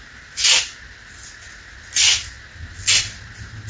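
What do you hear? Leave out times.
Blue jelly sponge torn apart by hand: a string of short, separate ripping tears, about eight of them at uneven intervals.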